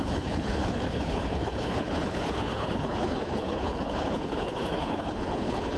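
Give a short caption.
Freight train cars rolling past: steel wheels running on the rails make a steady, unbroken rolling noise.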